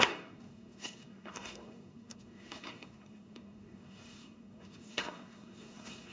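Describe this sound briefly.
Paper sheets and a spiral notebook being handled on a desk: rustling and brushing of paper, with scattered sharp taps and knocks of things set down.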